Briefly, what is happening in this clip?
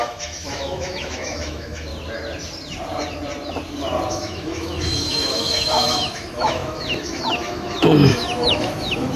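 Chickens clucking with a rooster crowing, over many short, high bird chirps.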